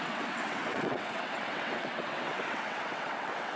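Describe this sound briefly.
Tractor-trailers driving past.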